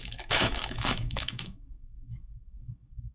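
Foil wrapper of a Topps Merlin Chrome soccer card pack being torn open and crinkled: a quick run of crackling tears that stops about one and a half seconds in, followed by a faint click near the end.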